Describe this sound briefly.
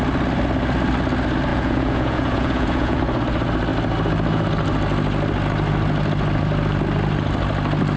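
Landini Trekker 85 crawler tractor's Perkins diesel engine running steadily under load while it pulls a field roller.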